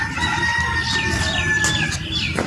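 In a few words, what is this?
rooster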